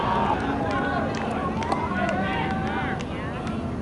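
Several voices of ultimate frisbee players and sideline teammates shouting and calling out across an open field during a point, overlapping one another, with a few sharp clicks among them.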